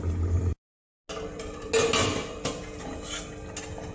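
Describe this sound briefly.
Metal spatula clinking and clattering against an aluminium kadhai as potatoes are stirred.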